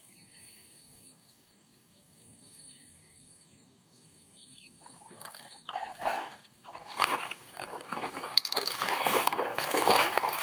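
Feet wading through shallow floodwater, sloshing and splashing with each step. The steps start about four and a half seconds in and get louder toward the end.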